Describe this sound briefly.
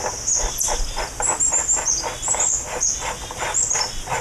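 Small birds chirping over and over in short, quick descending notes above a steady high buzz.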